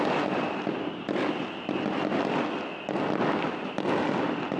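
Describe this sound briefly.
Fireworks display.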